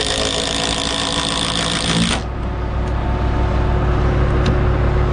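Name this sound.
impact driver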